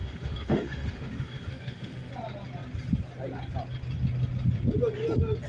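Street sounds: indistinct voices talking in the background, heard mostly in the middle and near the end, over a steady low hum of an idling vehicle engine.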